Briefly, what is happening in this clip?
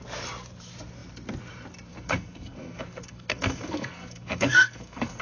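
Scattered metallic knocks, clinks and scrapes as a golf cart's steel leaf spring, with new bushings and collar fitted, is worked into its hanger bracket to line up the bolt holes.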